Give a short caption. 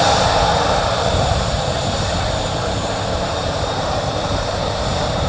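Airbus A320-214's twin CFM56-5B jet engines running at taxi power as the airliner rolls past and away.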